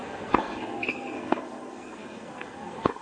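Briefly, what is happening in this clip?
Tennis rally on a hard court.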